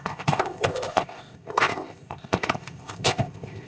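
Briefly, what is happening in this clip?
Hollow plastic parts of a toy kitchen set knocking, clicking and scraping against each other as the tubes are handled and fitted into the plastic tabletop, in a string of short clatters.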